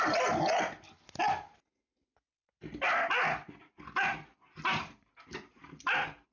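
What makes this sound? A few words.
dog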